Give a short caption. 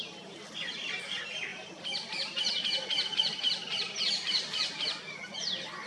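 Several birds calling outdoors: scattered chirps and short whistled notes throughout.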